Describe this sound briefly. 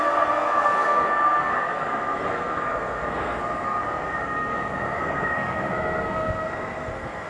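CFL class 3000 electric locomotive and its double-deck coaches running away down the line: a whine of several steady tones over a rushing noise, slowly sinking in pitch and fading as the train draws off.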